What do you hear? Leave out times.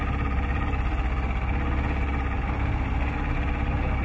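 Boat's engine idling with a steady low drone.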